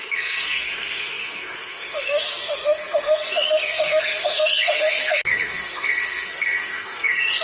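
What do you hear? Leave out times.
Several birds singing and calling: repeated high chirps and short slurred whistles.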